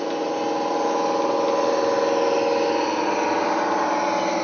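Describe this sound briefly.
Factory-fitted DCC sound decoder of a model Class 55 Deltic locomotive playing the Napier Deltic diesel engine sound through the model's small speaker, with little bass. In the first part the model coach wheels click and scrape on the rails as the coaches pass close.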